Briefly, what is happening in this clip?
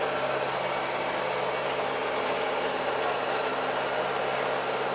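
Diesel engine of a 75 hp Kubota tractor running steadily, heard from inside the closed cab.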